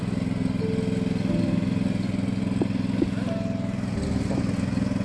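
A small engine running steadily, with a couple of light clicks about two and a half seconds in.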